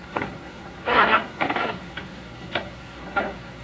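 Handling sounds at a radio set: a sharp click, a couple of short scuffs, then a few more light clicks, over a steady low hum.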